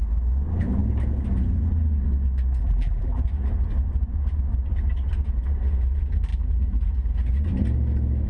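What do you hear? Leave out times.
The Jeep Cherokee XJ's 4.8-litre LS V8 heard from inside the cabin while driving.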